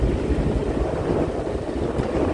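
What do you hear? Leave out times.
Motorcycle engine running as the bike rides along and picks up speed, with wind buffeting the microphone.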